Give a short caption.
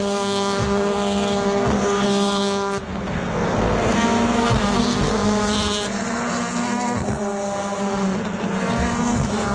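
BTCC touring cars accelerating one after another out of the Druids hairpin. Their 2.0-litre turbocharged four-cylinder engines rev up through the gears, over and over, each rising note cut off by an upshift.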